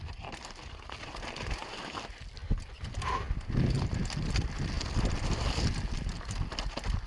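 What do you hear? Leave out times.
Mountain bike descending a steep, rocky trail: tyres crunching and clattering over loose stones, with knocks and rattles from the bike and a low wind rumble on the helmet microphone.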